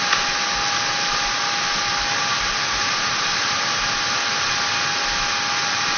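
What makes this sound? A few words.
microphone hiss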